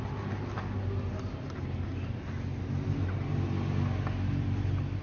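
A motor running steadily with a low hum, with a few light clicks and taps over it.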